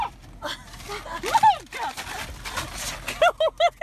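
A woman shrieking and laughing, with noisy scuffles among the cries. It ends in a quick run of about four short 'ha' bursts.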